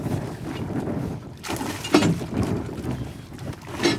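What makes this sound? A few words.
fish splash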